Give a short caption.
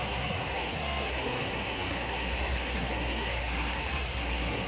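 VW Scirocco's Stage 1-tuned 2.0 TSI turbocharged four-cylinder on a chassis dyno power run.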